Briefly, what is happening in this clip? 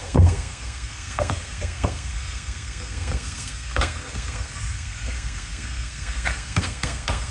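Scattered knocks and taps of wood and tools being handled in a woodworking shop.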